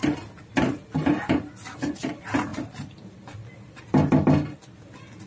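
Wooden spatula stirring and scraping thick grated sweet-potato halwa around a non-stick pan in repeated short strokes, with a louder clatter of wood on the pan about four seconds in.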